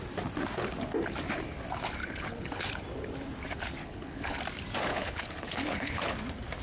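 Water sloshing and irregular knocks from a plastic tub of live fish as it is lifted and carried.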